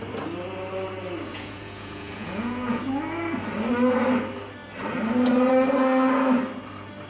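Cow mooing: three drawn-out calls, the last the longest, over a steady low hum.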